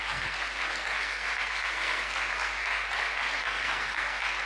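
Congregation applauding steadily and fairly faintly, a dense patter of many hands.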